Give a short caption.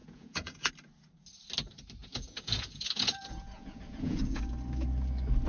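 Clicks and clunks inside a pickup's cab as the seatbelt is buckled.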